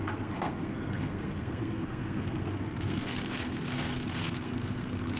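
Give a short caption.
Covered pots simmering on a gas stove.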